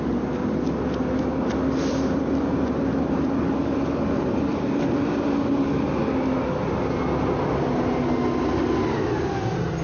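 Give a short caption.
Natural-gas-powered automated side-loader garbage truck at work.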